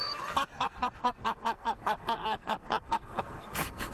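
A man laughing hard in a quick, even run of "ha" pulses, about five a second, starting about half a second in, over steady road and wind noise from the moving e-bike.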